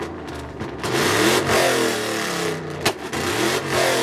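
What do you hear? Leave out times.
Ford Mustang GT's V8 revved over and over.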